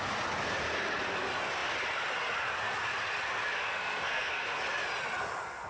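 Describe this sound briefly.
A blue EP09 electric locomotive hauling Intercity coaches at line speed. Early on, the rush of a passing train's wheels on the rails fades away.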